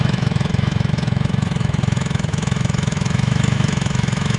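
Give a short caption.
Outrigger boat's small engine running steadily with an even, rapid chugging beat.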